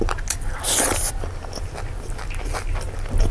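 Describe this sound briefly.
Close-miked eating sounds of someone chewing food by hand: wet mouth clicks and smacks throughout.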